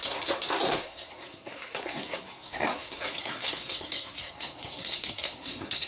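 Dogs' claws clicking and scrabbling on a hardwood floor as they dash and turn, many quick irregular clicks with a few louder knocks.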